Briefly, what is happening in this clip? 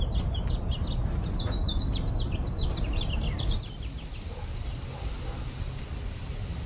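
Small birds chirping in quick runs of short high notes, in two spells, over a steady low rumble.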